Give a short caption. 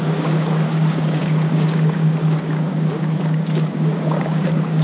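Water lapping and splashing around an inflatable kayak.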